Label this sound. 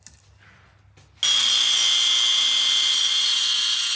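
circular saw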